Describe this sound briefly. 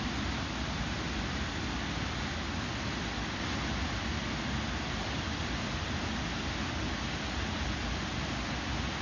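Water pouring over a concrete dam spillway and crashing into the river below: a steady, unbroken rush of falling water.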